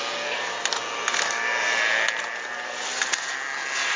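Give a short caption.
Slalom skis scraping and carving on hard, icy snow as racers pass close by, with scattered sharp knocks as the hinged slalom gate poles are struck.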